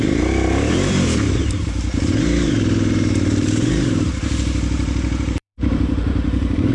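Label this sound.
motorcycle engine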